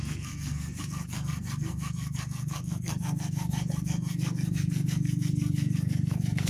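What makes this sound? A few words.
hand saw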